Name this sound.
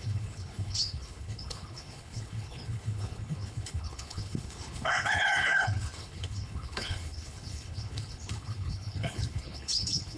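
rooster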